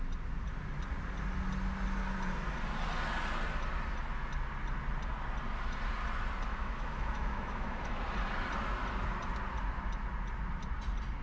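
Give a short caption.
Car driving on city streets: steady low engine and road rumble.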